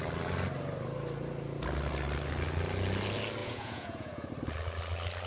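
Small engine of a handmade mini tractor running steadily while it pulls a loaded trailer, its note shifting a couple of times.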